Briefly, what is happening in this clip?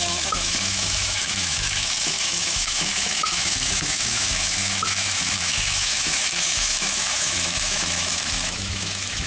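Batter sizzling steadily in the hot wells of clay num krouk pans over a wood fire.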